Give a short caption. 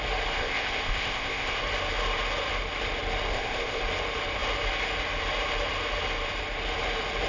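Yamaha Ténéré motorcycle engine running steadily while cruising at road speed, under wind and road noise on the camera.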